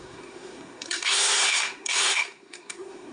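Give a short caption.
Cordless drill driving screws into wood to fit a cabinet door hinge, running in several bursts.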